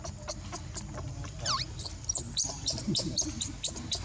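Baby monkey crying: a falling squeal about one and a half seconds in, then a fast run of short, high-pitched squeaks, about four a second.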